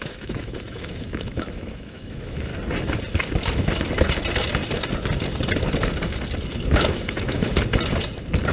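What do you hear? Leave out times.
Helmet-camera audio of a downhill mountain bike ridden fast on a dirt trail: wind rushing over the microphone, with a dense rattle of knocks and thuds as the bike hits bumps.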